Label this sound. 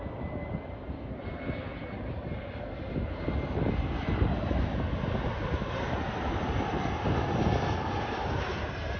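jet airliner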